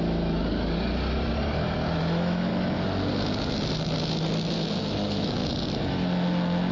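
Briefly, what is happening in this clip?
Honda CT125's single-cylinder four-stroke engine running as the bike is ridden over gravel and sand. Its note holds steady.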